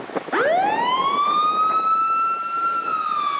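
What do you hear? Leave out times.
Fire engine setting off on an emergency call: first the diesel engine and street noise.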